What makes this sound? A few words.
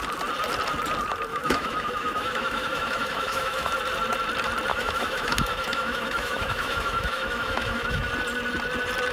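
electric motor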